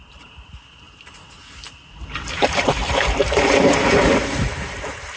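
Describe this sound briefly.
Water splashing and sloshing as a dog swims.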